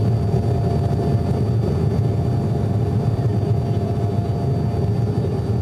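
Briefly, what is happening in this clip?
Turbofan engine and airflow noise inside an airliner cabin during the climb: a steady low drone, with a couple of faint steady tones above it.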